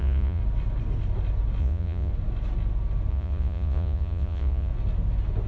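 Steady low drone of a ferry's engine machinery, heard inside the crowded passenger cabin, with a brief knock right at the start.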